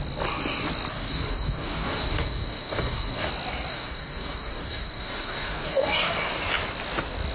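Insects chirring steadily in a high, finely pulsing trill, with a few scattered knocks and rustles, the clearest about six seconds in.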